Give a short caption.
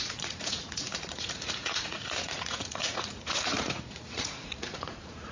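Foil wrapper of a trading-card pack crinkling and tearing as it is peeled open by hand.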